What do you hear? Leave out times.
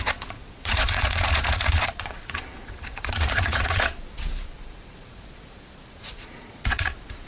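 Typing on a MOTHWING 44-key split mechanical keyboard with tactile Kailh Box Brown switches and ABS keycaps: fast runs of clacking keystrokes.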